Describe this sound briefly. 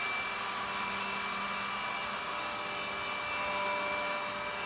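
Andreoni Standard 12 multi-spindle copy-milling machine (pantograph) running, its router spindles giving a steady high-pitched whine over the noise of the cutters milling wooden blocks.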